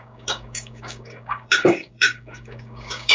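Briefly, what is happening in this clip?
Knife and fork clinking and scraping against a plate while cutting up a fried breakfast, in irregular sharp clicks.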